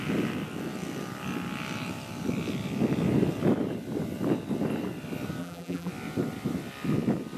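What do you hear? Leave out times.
Propeller-driven biplane's engine running as it takes off and flies overhead. It swells and fades several times as the plane passes and turns.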